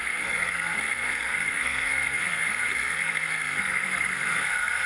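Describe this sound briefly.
Yamaha WR450F single-cylinder four-stroke enduro engine with an Akrapovič exhaust, under way and revving up and down.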